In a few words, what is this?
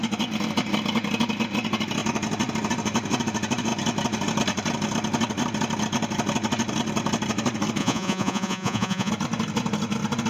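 outboard motor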